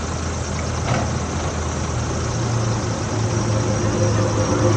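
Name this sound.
excavator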